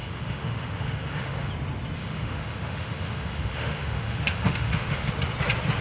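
Narrow-gauge steam train approaching, its low rumble slowly growing louder, with sharp clicks from the wheels and running gear starting about three and a half seconds in.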